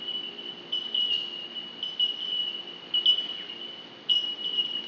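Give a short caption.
Insects chirping.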